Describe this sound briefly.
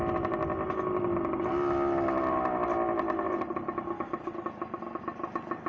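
Yamaha DT 125's single-cylinder two-stroke engine running as the bike rides along.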